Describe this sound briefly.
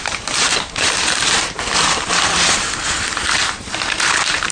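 Duro brown paper bags crinkling and rustling as they are shifted and pulled about, irregular and continuous.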